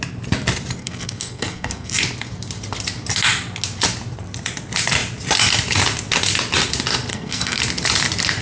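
Clear protective plastic film being peeled off a small earbud charging case by hand, crinkling in many small irregular crackles that get busier in the second half.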